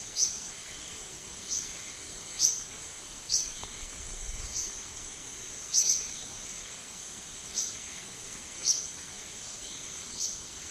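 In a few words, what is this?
bird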